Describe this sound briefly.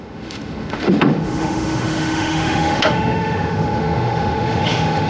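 Handling sounds around a Jaguar F-Type R75 convertible: a run of clicks and knocks.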